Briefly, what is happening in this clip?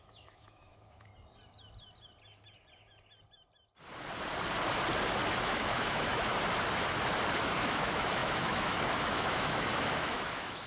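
Birds chirping in quick high series with a few low thumps.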